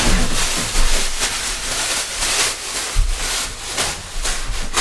Sound effects > Objects / House appliances
A series of me recording multiple takes in a medium sized bedroom to fake a crowd. Clapping/talking and more atypical applause types and noises, at different positions in the room. Here interacting with different objects and stuff. Recorded with a Rode NT5 XY pair (next to the wall) and a Tascam FR-AV2. Kind of cringe by itself and unprocessed. But with multiple takes mixed it can fake a crowd. You will find most of the takes in the pack.